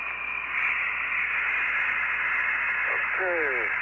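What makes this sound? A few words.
radio static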